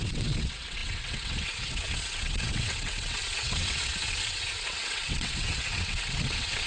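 Chicken thighs sizzling in hot oil in a cast iron Dutch oven, a steady hiss, under a heavy low rumble of wind on the microphone that comes and goes in gusts.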